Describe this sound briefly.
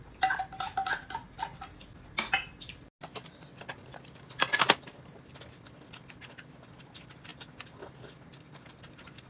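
Chopsticks and bowls clinking during a meal.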